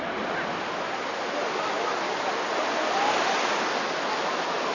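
Small waves breaking and washing on a sandy beach, a steady rush of surf that swells a little about three seconds in.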